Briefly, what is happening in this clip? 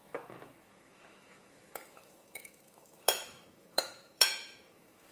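A metal spoon knocking against dishes while filling is scraped out of a glass bowl: a few soft knocks.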